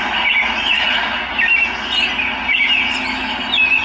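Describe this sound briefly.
Woodland birdsong from a wildlife video playing on a television: many small birds chirping in quick, overlapping calls, without a break.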